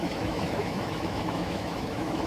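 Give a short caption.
Small waterfall pouring over a low weir into a stream pool, a steady rush of water.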